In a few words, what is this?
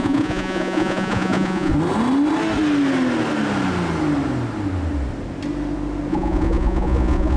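car exhaust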